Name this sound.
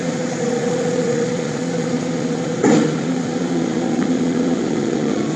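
skid steer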